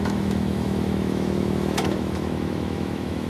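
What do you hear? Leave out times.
Caterpillar 320D hydraulic excavator's diesel engine running steadily while it digs.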